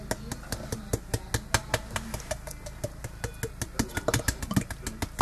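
Quick, irregular taps, about three or four a second, as an upside-down bottle of chili sauce is smacked on its base to shake the thick sauce out.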